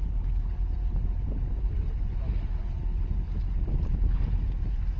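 Wind buffeting the microphone in a steady low rumble, with harbour water sloshing against concrete breakwater blocks.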